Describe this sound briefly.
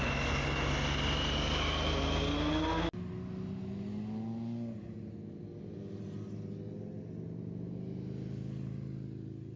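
Motorcycle engine passing close by and pulling away, its pitch rising as it accelerates.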